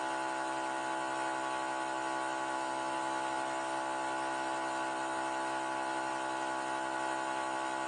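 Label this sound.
hydraulic press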